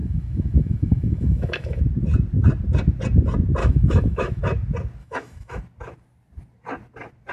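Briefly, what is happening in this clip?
Steel log dog and chain on a sawmill being worked by hand.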